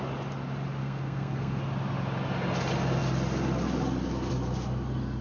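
Steady low engine drone of a heavy truck on the road, with a stretch of higher hiss midway.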